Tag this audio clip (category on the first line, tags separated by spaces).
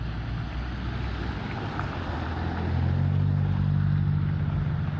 Soundscapes > Urban
car engine